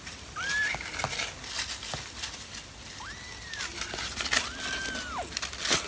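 Young kittens mewing faintly: four thin, high mews, each under a second and rising then falling in pitch, with a few soft rustles between them.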